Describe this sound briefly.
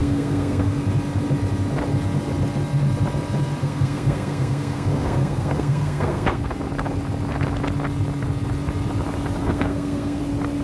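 Speedboat's 250-horsepower outboard motor running under way at speed, a steady engine drone mixed with water rushing past the hull and wind on the microphone.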